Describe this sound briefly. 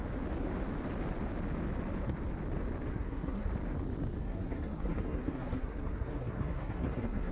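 Steady wind buffeting the microphone, a continuous low rumble, over the rush of open sea passing a moving cruise ship.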